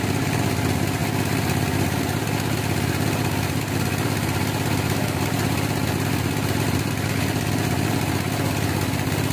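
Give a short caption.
Large band sawmill running with a steady mechanical drone, its blade sawing a log into slabs.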